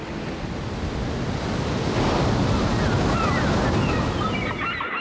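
Sea waves washing and wind blowing, swelling about two seconds in. Birds call briefly near the end.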